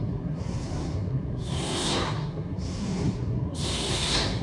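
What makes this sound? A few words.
breathing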